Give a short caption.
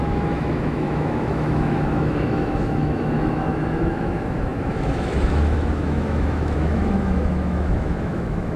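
Twin outboard engines of a Marine Technology catamaran powerboat running hard at speed: a steady drone with a high whine that slowly falls in pitch.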